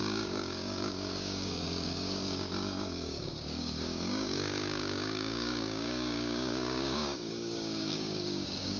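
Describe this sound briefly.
Yamaha YFZ450 quad's single-cylinder four-stroke engine under hard riding, its pitch repeatedly rising and falling as the throttle is opened and backed off through the turns, with brief drops where the rider lifts off or shifts.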